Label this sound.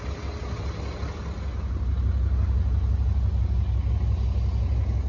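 reversing alarm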